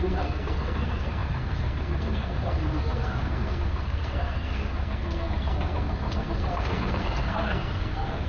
in the Park, Construction noise, Elderly chatting, Student